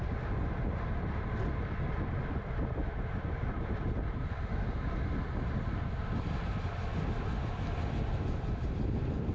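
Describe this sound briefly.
Steady, loud wind rush across the microphone of a camera mounted on a racing bicycle moving at race speed.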